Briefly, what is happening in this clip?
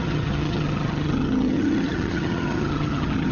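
KTM dirt bike engine running as the bike is ridden, the revs rising and falling with the throttle.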